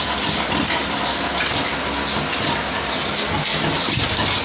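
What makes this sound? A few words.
puppies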